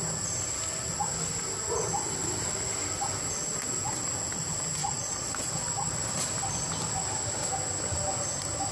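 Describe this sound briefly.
Insects trilling continuously at a high, steady pitch.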